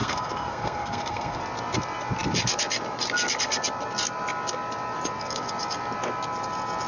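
Ratchet wrench clicking as the flywheel nut is run down on a Briggs & Stratton engine, in two quick runs of sharp clicks a little after two and a half and three and a half seconds in.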